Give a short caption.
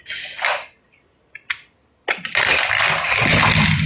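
Toy car rolling down a cardboard ramp with a rough clay surface and onto a hard floor.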